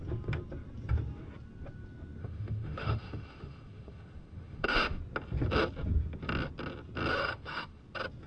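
Handling noise on a GoPro camera: rubbing and scraping with scattered knocks, and a run of louder rough scrapes about halfway through.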